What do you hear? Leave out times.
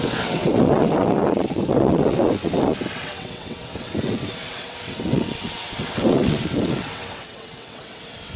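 Radio-controlled helicopter in flight: a steady high whine from its motor and rotors, wavering a little in pitch.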